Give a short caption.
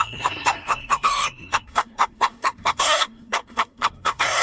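Farm animal calls.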